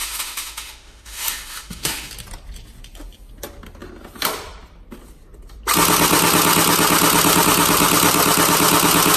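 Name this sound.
airsoft gun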